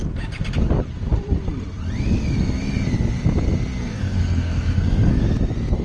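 Motorcycle riding along a road, heard from the rider's camera: engine running under wind noise on the microphone. About two seconds in, a high whine rises and then holds, wavering slightly.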